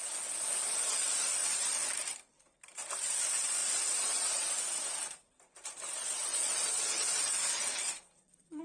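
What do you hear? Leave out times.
Carriage of a punchcard knitting machine pushed back and forth across the needle bed, knitting rows.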